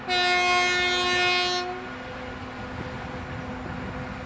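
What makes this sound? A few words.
diesel locomotive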